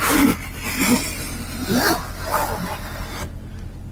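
Vixpyzz sliding pizza peel being worked across a floured countertop and under a pizza: faint, soft scrapes in a few short strokes.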